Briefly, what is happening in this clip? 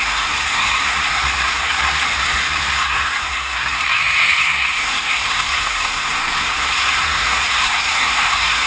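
Go-kart engine running steadily under way, with a continuous low rumble beneath it.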